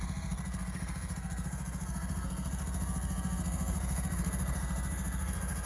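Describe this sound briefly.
Honda Monkey 125's air-cooled single-cylinder four-stroke engine idling steadily.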